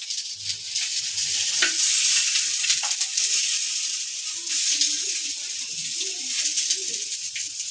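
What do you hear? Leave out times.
Sausages sizzling in hot oil in a frying pan, a steady hiss, with scattered sharp clicks of a utensil against the pan as they are turned and lifted out.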